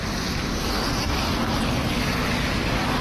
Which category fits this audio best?
Soundscapes > Urban